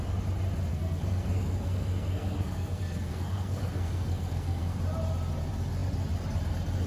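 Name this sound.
truck engine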